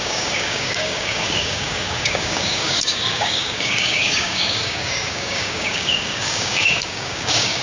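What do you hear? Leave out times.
Outdoor ambience: a steady background hiss with scattered bird chirps and a few sharp clicks.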